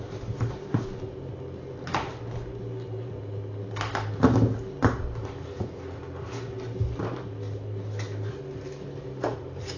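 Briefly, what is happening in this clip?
Hands handling and opening cardboard trading-card boxes and packs.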